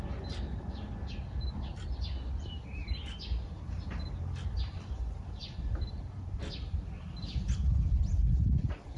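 Small birds chirping, many short calls scattered throughout, including one brief high note repeated every second or so. Underneath is a steady low rumble that grows louder near the end.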